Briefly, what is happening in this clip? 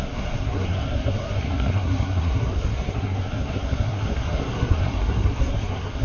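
Motorcycle engine running steadily while riding, under a heavy low rumble of wind on the microphone.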